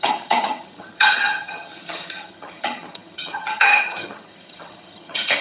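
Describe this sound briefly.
A spatula scrapes masala out of a frying pan into a stainless-steel mixer-grinder jar. Irregular clinks and knocks sound as the pan and spatula strike the jar's rim, and the steel jar rings briefly after the harder knocks.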